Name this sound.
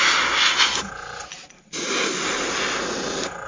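airbrush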